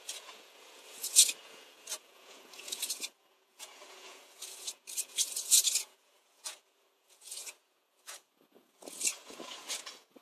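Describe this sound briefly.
Steel pointing trowel scraping mortar off a hawk and pressing it into brick joints: a run of short, irregular scrapes.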